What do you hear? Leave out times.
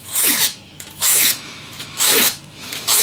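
A strip of sandpaper pulled by hand across the steel head of a ball peen hammer, sanding it smooth.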